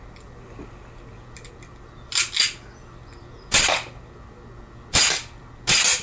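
Tangfolio 1911 CO2 blowback airgun pistol firing in quick succession: two slightly quieter sharp cracks a quarter second apart, then three loud shots about a second apart, each with the clack of the slide cycling.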